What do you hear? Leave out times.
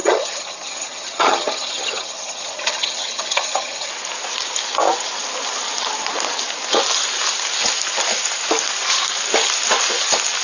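Sliced onions sizzling in hot oil in a large steel frying pan.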